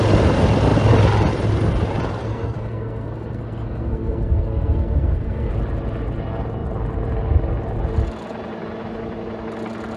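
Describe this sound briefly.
AW159 Wildcat helicopter running, a high steady turbine whine over loud rotor and engine noise.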